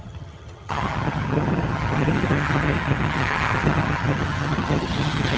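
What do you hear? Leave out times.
Low wind rumble on the microphone of a camera riding on a moving bicycle.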